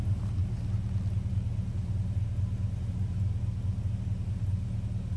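1965 Studebaker Daytona's engine idling steadily, heard from behind the car at its twin exhaust pipes as an even, deep rumble.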